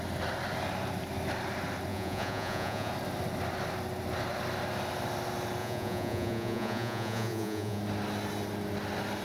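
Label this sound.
truck engine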